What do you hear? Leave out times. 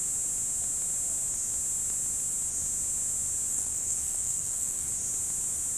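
Dense insect chorus.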